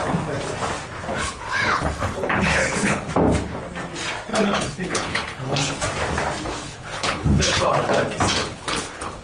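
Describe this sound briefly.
Scattered, overlapping chatter from several people.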